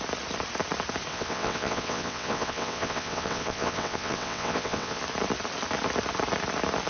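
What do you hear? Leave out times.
Heavy rain falling steadily, a dense hiss with many close drop hits.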